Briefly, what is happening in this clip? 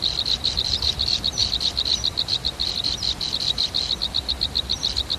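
A steady, rapidly pulsing high-pitched trill from a chorus of calling frogs and insects.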